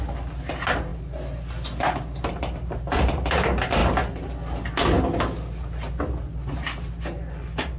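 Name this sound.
plastic handling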